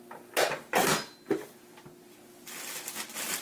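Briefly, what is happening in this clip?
Vidalia Chop Wizard hand chopper being pushed down through a potato.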